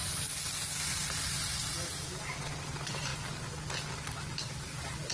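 Sliced pork tenderloin sizzling as it is stir-fried in a wok over a fire, with a steady hiss over a low rumble. Chopsticks click against the pan now and then.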